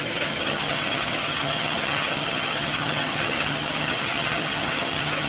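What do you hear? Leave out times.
Almond hulling and sorting machinery running steadily, with a dense clatter of almonds moving through the machine and along the conveyor.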